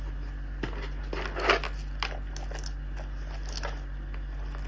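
Hands handling a small quilted leather bag with a metal chain and its packaging: soft rustling of the dust bag and paper, with light clicks, over a steady low hum. There is a louder rustle about one and a half seconds in and a sharp click right at the end.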